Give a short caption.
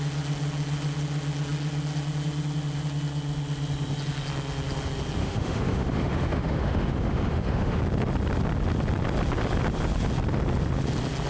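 Tarot 680 Pro hexacopter's motors and propellers humming steadily in flight.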